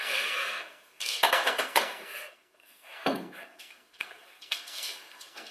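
Ceramic and metal kitchenware clinking and scraping on a cupboard shelf as a teapot is set in place, in several separate bursts with a sharper knock partway through.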